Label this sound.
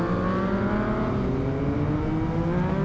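motorcycle engine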